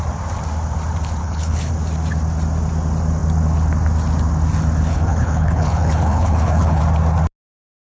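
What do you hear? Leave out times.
Steady outdoor background noise.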